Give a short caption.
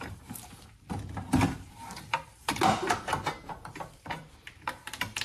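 A replacement painted metal coolant pipe being worked into place in an engine bay: irregular knocks, clunks and scraping as the pipe rubs and bumps against hoses, brackets and body panels.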